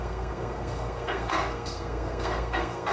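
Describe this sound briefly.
Someone eating by hand from a plate.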